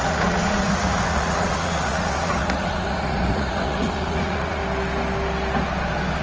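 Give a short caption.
Hyundai 220LC crawler excavator's diesel engine running steadily while it digs and loads soil.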